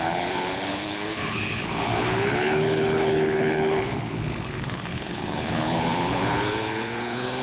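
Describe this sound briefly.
Racing automatic-scooter engines revving high on the track.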